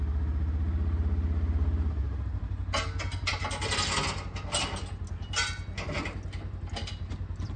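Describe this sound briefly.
Engine running steadily with a low pulse.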